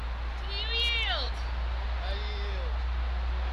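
Steady low rumble of wind on the microphone, with one brief high-pitched cry about half a second in that rises and then falls steeply, and a few fainter short voice-like sounds after it.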